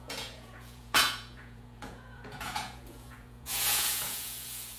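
Metal pans clanking, one sharp clank about a second in, then a sudden loud sizzle as boiled instant noodles are tipped from a saucepan into a hot oiled frying pan, fading over about a second and a half.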